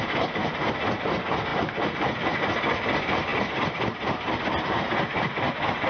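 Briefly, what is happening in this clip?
Rock-crushing plant in operation: a conveyor belt carrying crushed stone, with the loud, steady din of its rollers, motors and crushers and the rattle of rock on the belt.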